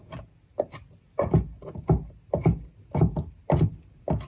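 Kitchen knife chopping cooked baby shrimp on an end-grain wooden cutting board: a steady run of short knocks, about two a second.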